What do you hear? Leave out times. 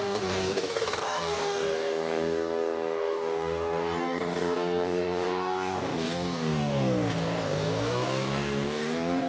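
A racing motorcycle engine runs hard at high revs under full throttle.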